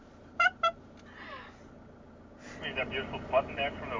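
Voices: two short spoken calls near the start, then talking from about two-thirds of the way in, part of it over walkie-talkies, with a low steady hum underneath.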